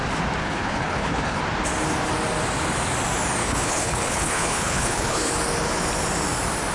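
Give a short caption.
Aerosol spray paint can hissing.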